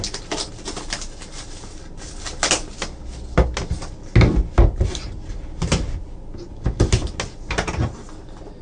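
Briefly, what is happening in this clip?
Hands handling trading cards and a small cardboard card box: irregular taps, scrapes and knocks.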